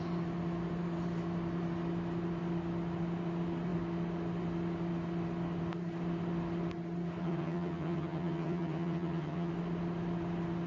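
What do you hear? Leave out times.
Steady electrical hum, a low tone with its overtones, from the equipment driving a continuously glowing gas discharge tube, with a few faint ticks.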